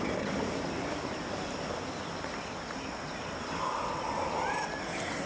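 Footfalls of a group of athletes running and scrambling on a grass field, with a few thumps near the start over steady outdoor noise.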